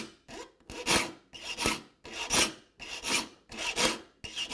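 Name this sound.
saw file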